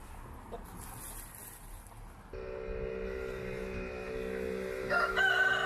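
A rooster crows, one long loud call that starts about a second before the end, over a steady hum.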